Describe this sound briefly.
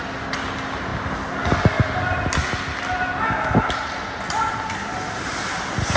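Game play on an indoor court: a ball bouncing and scattered thumps, with short squeaks and players' calls, over a steady hum.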